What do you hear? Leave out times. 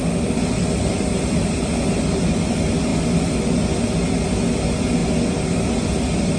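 Steady drone of industrial shop machinery running continuously.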